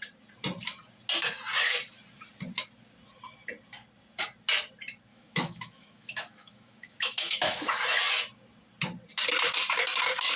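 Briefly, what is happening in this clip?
Metal utensil knocking and scraping against a cooking pot: scattered clinks and short scrapes.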